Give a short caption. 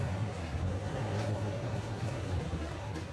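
Engine of a lifted off-road truck running steadily at low revs as it crawls slowly over rocks and roots on a steep trail.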